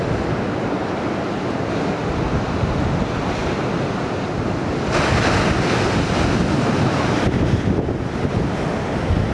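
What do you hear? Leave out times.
Ocean surf breaking and washing, with wind rumbling on the microphone.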